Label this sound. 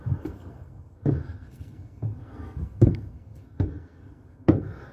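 footsteps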